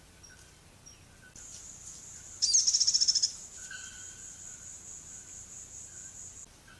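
A high-pitched animal call: a loud trill of rapid pulses, about a dozen in under a second, about two and a half seconds in, inside a steady high buzz that lasts about five seconds and stops near the end. Faint short notes come from other animals lower down.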